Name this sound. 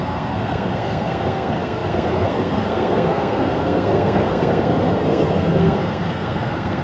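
train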